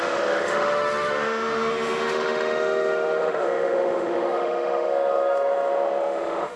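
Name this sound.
motorcycle exhaust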